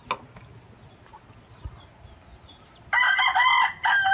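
A rooster crowing: one long pitched call of about two seconds in two parts, falling in pitch at the end, starting about three seconds in. A single sharp knock comes just before, under a second in.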